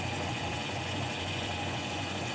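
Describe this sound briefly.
Metal-cutting band saw running steadily, its blade cutting through a square steel tube clamped in the vise: a steady hum with held whining tones above it.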